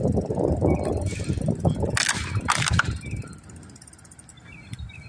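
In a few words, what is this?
clicking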